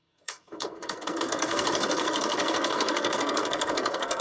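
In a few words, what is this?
sewing machine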